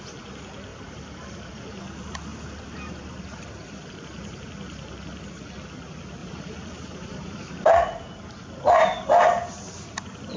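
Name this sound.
animal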